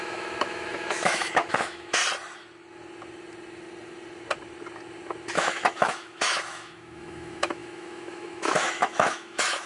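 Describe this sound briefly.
CAT 7155 16-speed transmission's air-shift valve body cycling through gears.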